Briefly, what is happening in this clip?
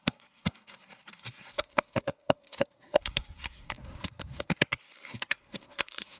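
Irregular clicks, taps and crackles of hands-on woodwork in a forest: an axe prying and cracking a large sheet of bark off a fallen log, mixed with footsteps and rustling in dry leaves and sticks.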